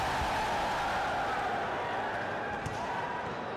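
A volleyball thudding a few times as it is bounced or struck, over the steady noise of a crowd of voices in the venue.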